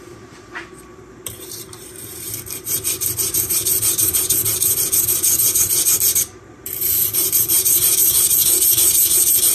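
Magnacut steel knife blade being stroked back and forth on a silicon carbide sharpening stone, a rapid, even scraping. It starts faint, grows louder after a couple of seconds, breaks off briefly past the middle and resumes louder, sounding coarser as the stone dries out for lack of lubrication.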